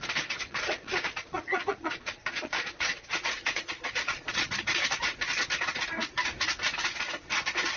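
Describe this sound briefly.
A flock of chickens and Muscovy ducks feeding at a plastic feeder, with many quick, irregular pecking taps and occasional soft clucks.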